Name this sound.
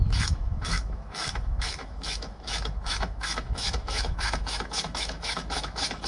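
ratchet wrench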